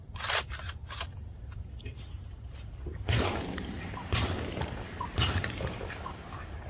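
A few sharp metallic clicks of a shotgun's action being worked, then three shotgun shots about a second apart, each trailing off in a short echo.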